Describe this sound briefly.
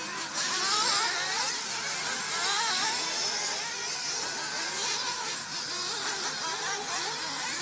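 Several 1:8 scale RC racing cars' small engines running over one another, revving up and down continually as the cars race around the track.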